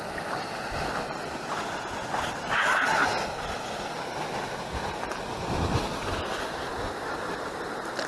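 Wind buffeting the microphone in a steady low rumble, with a brief louder scuffing noise about two and a half seconds in.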